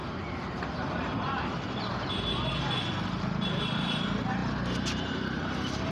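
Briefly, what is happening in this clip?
Street traffic.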